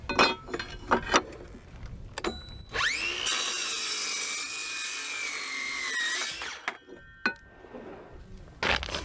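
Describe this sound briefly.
Cordless Craftsman circular saw crosscutting treated 2x6 lumber: two cuts.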